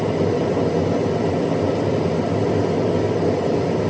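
Steady background hum and hiss of room noise, even throughout with no distinct sounds standing out.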